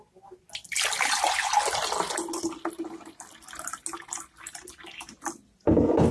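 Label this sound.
pouring water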